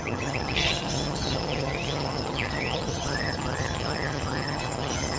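Steady background noise with small birds chirping, including a run of four short arched notes about one and a half seconds in, and an insect trilling in a fast, high, pulsing buzz.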